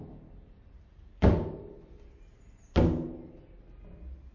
Rijeka, Riteh.uniri, Garage, DIN, Walking